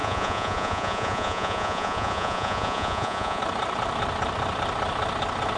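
A Detroit DD13 inline-six diesel engine in a 2014 Freightliner Cascadia idling steadily, heard up close in the open engine bay.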